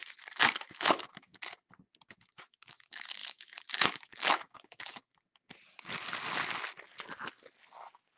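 Foil trading-card pack wrapper being torn open and crinkled in the hands, in a run of sharp crackles, with a denser stretch of rustling about five and a half seconds in that dies away near the end.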